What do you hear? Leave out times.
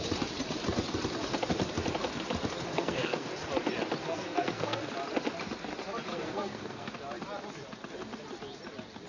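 Gauge 3 model train, a battery-electric tank locomotive with a rake of coaches, running along garden track with a dense clicking rattle from the wheels on the rails, over indistinct voices.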